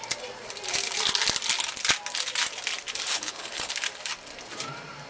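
Wrapper of a trading-card pack crinkling and tearing as it is opened by hand: a rapid run of crackles from about a second in until shortly before the end.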